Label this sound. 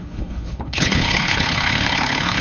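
impact wrench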